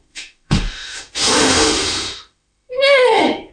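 A person doing jumping kicks on a yoga mat: a thud of hands and feet landing about half a second in, then a long, loud breath out from the effort, and a short vocal sound falling in pitch near the end.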